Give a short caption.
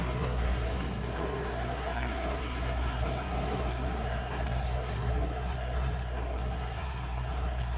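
McCormick MC130 tractor engine running steadily under load while pulling a 32-disc harrow through the field soil.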